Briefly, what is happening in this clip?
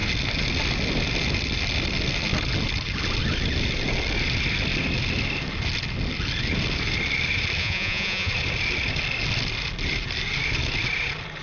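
Xmod 4x4 RC buggy heard from a camera riding on it: its small electric motor's high whine rises and falls with the throttle over a heavy rattle of wheels and chassis on rough ground.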